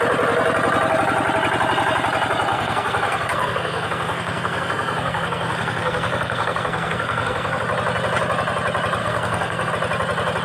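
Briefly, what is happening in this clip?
Single-cylinder diesel engine of a two-wheel hand tractor running steadily with a fast, even chugging beat as it pulls a rake harrow through dry soil.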